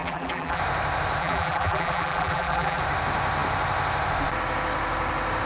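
An engine running steadily: a constant whine over a low hum. It cuts in abruptly about half a second in, and its tone shifts about two-thirds of the way through.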